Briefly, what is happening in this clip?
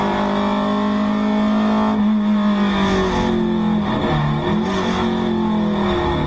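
Alfa Romeo Alfasud TI Trofeo's 1.3-litre Autodelta four-cylinder boxer engine, heard from inside the cabin while racing uphill. The revs repeatedly climb and fall as the car accelerates, shifts gears and slows for bends.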